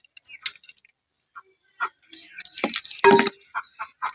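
Sliced onions being dropped by hand into a clay handi pot onto raw mutton: scattered soft rustles and light clicks, busiest in the second half, with one sharper knock that rings briefly about three seconds in.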